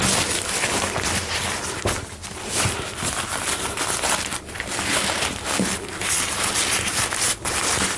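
Nylon fabric of a Granite Gear compression dry sack rustling and crinkling as its compression lid is worked down over the stuffed sleeping bag and the straps are handled, with scattered short scrapes and taps.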